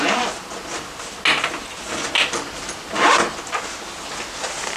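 A sharp knock or click about one and a half seconds in, a smaller one about a second later, then a brief scraping rustle, with faint ticks between.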